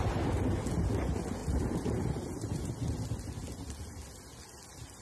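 A thunderclap breaking suddenly over rain, its deep rumble rolling on and slowly fading over several seconds.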